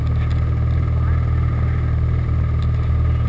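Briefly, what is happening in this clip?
Snowmobile engine idling steadily.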